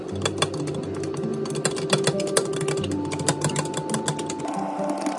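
Wooden chopsticks whisking flour into soy milk in a glass measuring jug, clicking rapidly and unevenly against the glass.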